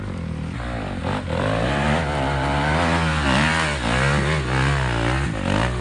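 Dirt bike engine revving hard in quick rising and falling surges as it climbs a steep slope. The revs drop back to a lower, steady run right at the end.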